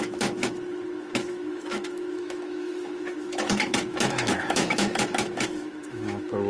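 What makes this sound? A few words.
cloth wiping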